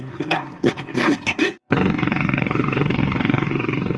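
A few clicks and a brief voice, then after a short break a boat's engine running steadily with a fast even beat, fading out near the end.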